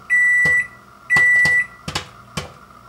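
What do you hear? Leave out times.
A bag of butter microwave popcorn popping inside a running microwave oven: many quick, irregular pops over the oven's steady hum.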